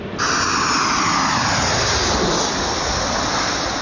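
Boeing 737-800's CFM56 turbofan jet engines passing low overhead on final approach. Loud jet noise cuts in abruptly about half a second in, with a whine that falls in pitch as the plane passes, then slowly fades.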